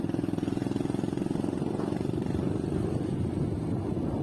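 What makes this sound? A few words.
motorcycle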